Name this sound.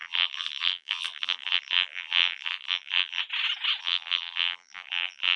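bulbul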